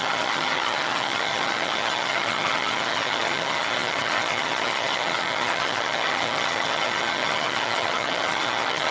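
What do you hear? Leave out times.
KiHa 32 diesel railcar standing at a station with its diesel engine idling: a steady drone with a constant set of tones that does not change.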